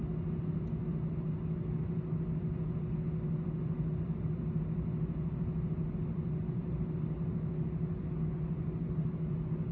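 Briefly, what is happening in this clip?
Steady cabin drone of an Airbus A318-111's CFM56 jet engines at idle during taxi, heard inside the cabin: an even low hum with a fainter higher tone over a rushing noise.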